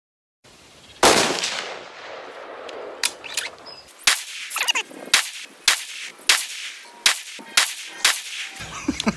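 A single .308 bolt-action rifle shot, very loud with a long echoing tail, followed by a quick run of smaller sharp clicks and knocks about half a second apart.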